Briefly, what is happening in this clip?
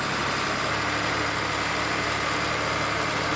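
Crawler dozer's diesel engine running steadily as the machine moves.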